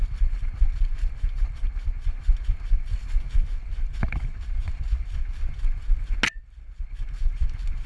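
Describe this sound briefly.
Jostling and rubbing of a GoPro strapped to a running dog's back, with the dog's paws crunching through dry fallen leaves and a low wind rumble on the microphone.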